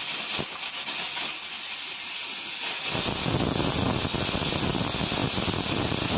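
Pressure cooker whistling: steam jets past the weighted valve in a loud, continuous high hiss, with a rougher low sputter joining about two and a half seconds in. The cooker has come up to pressure over the boiling dal.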